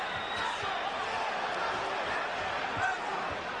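Boxing arena crowd: a steady din of shouting voices, with a few thuds of punches landing.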